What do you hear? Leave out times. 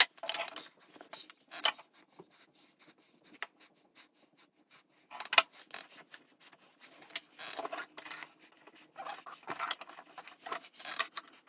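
DeWalt 20-volt cordless drill driving screws into wood in short runs.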